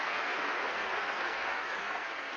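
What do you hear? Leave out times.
Large audience applauding steadily.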